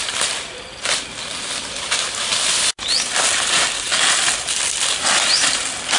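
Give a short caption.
Footsteps and rustling in dry grass and brush, with dry stalks crackling as they are pushed through and pulled by hand, in irregular bursts.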